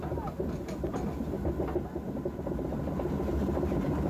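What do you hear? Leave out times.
Log-flume ride running along its course.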